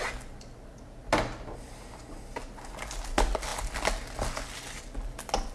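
Clear plastic shrink wrap being peeled and pulled off a cardboard trading-card box: scattered crinkles, rustles and short clicks of plastic and cardboard handling.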